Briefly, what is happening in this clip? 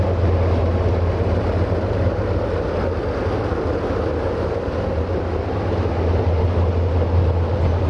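CFR 060-DA (LDE2100) diesel-electric locomotive's Sulzer engine running with a steady low hum as it moves slowly.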